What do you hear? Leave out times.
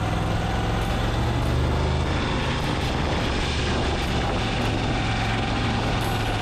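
Motorcycle engine running at a steady cruise under wind and road noise, with a droning tone whose pitch slowly rises and falls as the speed changes.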